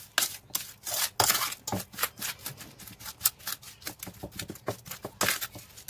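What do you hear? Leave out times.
Metal spoon stirring a thick marinade of chopped onion, garlic and spices around a metal pan, scraping and clinking against the bottom in quick, irregular strokes.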